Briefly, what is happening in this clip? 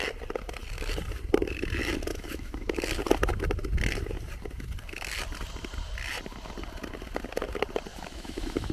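Ice skate blades scraping and crackling across natural lake ice in repeated strides, the tour skates' long blades cutting in with each push.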